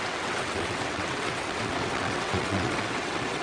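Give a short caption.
Steady rain falling through a thunderstorm.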